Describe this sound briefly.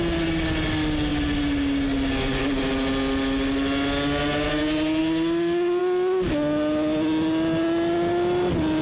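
Yamaha TZ350 two-stroke twin racing engine heard on board at race pace: its note dips and climbs through the corners, with sudden steps in pitch at the gear changes.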